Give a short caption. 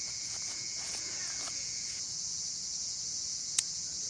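Crickets chirring steadily in a high, even band.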